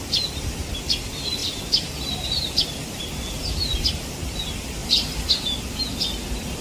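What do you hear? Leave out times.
A flock of scaly-breasted munias calling together, with many short, high chirps overlapping in a busy chatter. Under them is a steady low background rumble.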